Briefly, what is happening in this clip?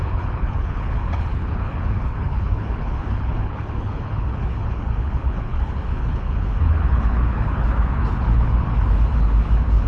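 Steady rumble of road traffic circling close by, swelling and easing as vehicles pass, with a few faint rustles and clicks of plastic being handled.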